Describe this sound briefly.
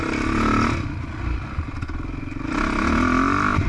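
Honda CRF450X single-cylinder four-stroke dirt bike engine revving up and down under load on a steep climb, with frequent sharp knocks and rattles as the bike goes over rough ground.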